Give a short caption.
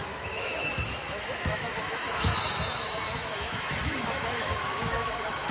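Busy gym hall during volleyball play: a steady echoing hubbub of spectators' and players' voices.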